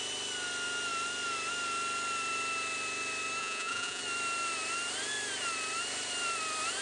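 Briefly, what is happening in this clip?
Pneumatic air tool with a cookie-type sanding wheel whining at high speed as it grinds through plastic, its pitch sagging and wavering as it is pressed into the cut.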